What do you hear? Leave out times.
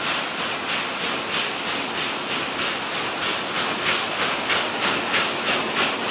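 Van de Wiele VTR33 carpet weaving loom running at speed.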